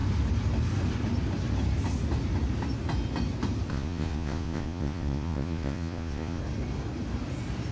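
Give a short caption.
Double-stack intermodal container train's well cars rolling past close by: a steady rumble of steel wheels on rail, with the clickety-clack of wheels passing over rail joints.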